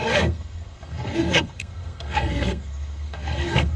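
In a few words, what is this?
file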